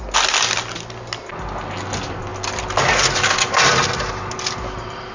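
Baking dish being slid onto a wire oven rack, with clattering of the rack and oven door and a sharp knock about three and a half seconds in.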